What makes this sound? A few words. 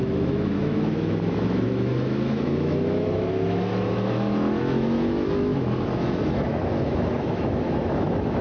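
motorcycle engine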